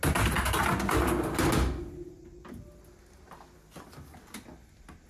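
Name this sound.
dishwasher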